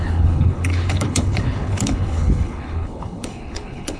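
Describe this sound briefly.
Talbot Express van's starter motor cranking the engine without it catching.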